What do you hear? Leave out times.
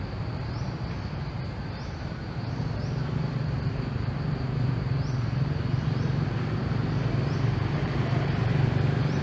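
Insects droning steadily at one high pitch.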